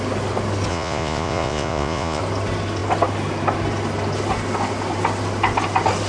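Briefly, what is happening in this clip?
Kitchen utensil clatter.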